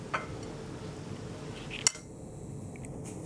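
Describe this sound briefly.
Light clinks and taps of metal bowls and a spoon being handled, scattered irregularly over a steady low hum.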